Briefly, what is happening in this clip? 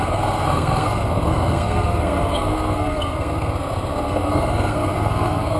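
Motorcycle engine running while the bike is ridden along a dirt trail, its pitch rising and falling with the throttle.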